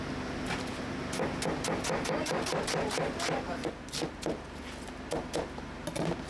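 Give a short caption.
Kitchen cooking sounds.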